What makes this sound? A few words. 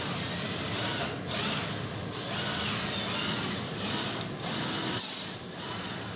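cordless drill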